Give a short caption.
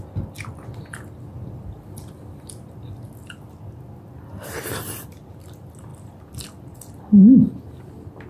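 A person chewing fish and rice eaten by hand, with soft chewing and small wet lip and mouth clicks close to the microphone.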